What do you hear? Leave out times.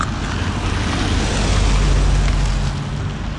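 Wind buffeting the microphone outdoors, a steady low rumble.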